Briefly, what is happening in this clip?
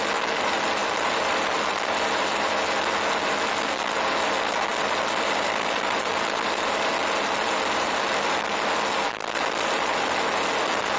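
Motorcycle riding at a steady cruising speed: a steady rush of wind and road noise on the bike-mounted camera's microphone, with the engine's drone underneath.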